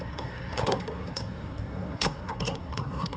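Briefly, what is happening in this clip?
Screwdriver working the screws of an old Weiser brass doorknob handleset: scattered small metal clicks, taps and scrapes as the knob is loosened and taken off the door.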